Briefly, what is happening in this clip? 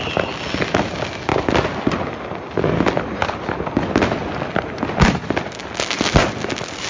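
New Year's Eve fireworks going off.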